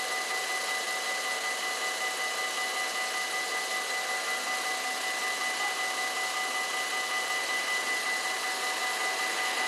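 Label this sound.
level crossing bell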